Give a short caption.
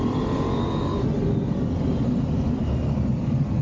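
Motorcycle engine running while riding, its pitch rising and falling several times as it accelerates and eases off.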